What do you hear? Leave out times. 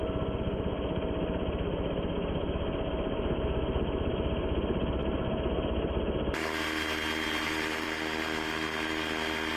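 Electric RC helicopter with a Cobra-style 3D-printed fuselage running on the ground: motor and rotor running steadily.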